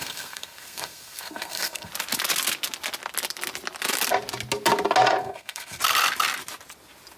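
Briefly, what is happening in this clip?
Plastic food packaging crinkling and being torn open in several bursts.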